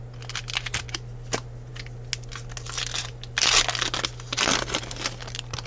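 A Fleer Ultra basketball card pack's wrapper being crinkled and torn open by hand: many small crackles, a longer rip about three and a half seconds in and a sharp crackle about a second later.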